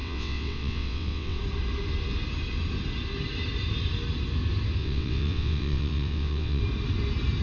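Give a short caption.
Double-stack container cars of a freight train rolling past.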